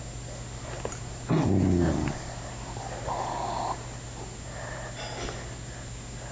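Cockapoo (cocker spaniel–poodle mix) dog barking once, a deep bark about one and a half seconds in, followed a couple of seconds later by a softer, higher-pitched sound lasting about half a second.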